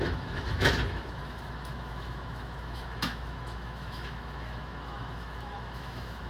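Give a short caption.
Electric commuter train heard from inside near the front: a steady low running hum.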